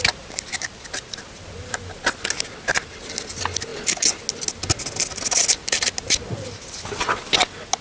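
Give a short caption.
A steel awl scraping and picking at old gasket remnants, dried hard like plastic, in the groove of a Toyota 3S-FE-family oil pump housing: an irregular run of short scratches and clicks.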